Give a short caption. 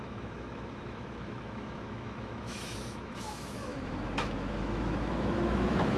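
Mack LEU garbage truck's diesel engine idling, with clattering knocks as a recycling bin is emptied into its KANN Co-Collector hopper.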